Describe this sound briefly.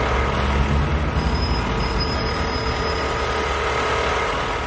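Steady road noise of a motor scooter's engine running with street traffic, heavy in low rumble.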